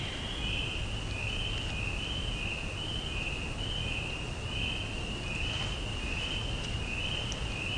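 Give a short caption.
Evening chorus of small calling animals in the woods.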